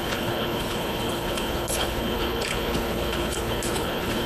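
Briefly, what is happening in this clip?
Scattered short, crisp crunches and clicks from cucumber being handled and eaten from a spoon, a dozen or so spread out, over a steady low hum.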